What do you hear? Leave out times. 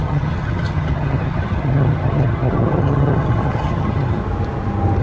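Jet airliner passing overhead out of sight.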